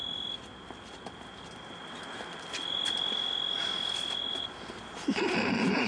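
An insect trilling in one steady high-pitched tone, fading for a couple of seconds and then coming back louder. A louder sound breaks in near the end.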